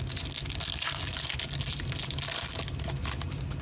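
A stack of glossy trading cards handled close to the microphone: the cards slide and scrape against one another in a run of crinkling, scratchy rustles, busiest in the middle.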